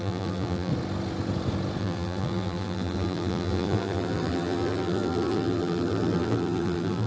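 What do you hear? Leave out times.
Ural motorcycle's flat-twin engine running steadily under way.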